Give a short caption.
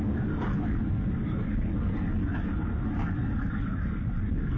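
Fire on a burning electric vehicle, heard as a loud, steady rushing roar with a few sharp crackles.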